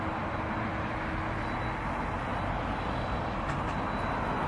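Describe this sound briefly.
Boeing 767-300 airliner's twin jet engines at taxi power: a steady rush with a faint high whine.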